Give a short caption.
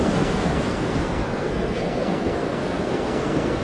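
Rough sea surf breaking and washing over concrete tetrapods, with wind buffeting the microphone.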